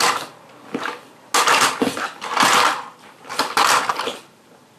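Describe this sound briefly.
Toy trucks and cars being stepped on and kicked by high-heeled pumps: plastic crunching, clattering and scraping in irregular bursts.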